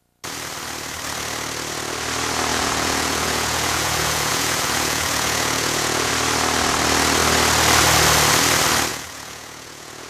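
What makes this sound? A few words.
airplane engine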